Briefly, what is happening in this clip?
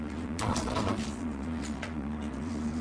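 Paper being handled.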